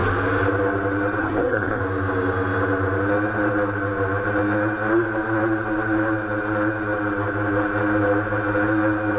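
DJI Phantom quadcopter's motors and propellers, heard from the GoPro mounted on the drone: the motors come up to lift-off speed at the start, then run as a steady multi-pitched whir that drifts slightly in pitch as it climbs and flies. There is a brief knock near the start.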